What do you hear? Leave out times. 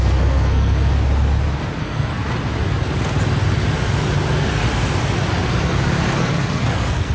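Street traffic with motorbikes and scooters riding past.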